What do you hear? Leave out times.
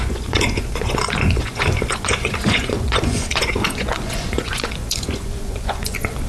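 Close-miked chewing and biting of spicy tteokbokki, chewy rice cakes and fish cake, with many small, irregular mouth clicks throughout.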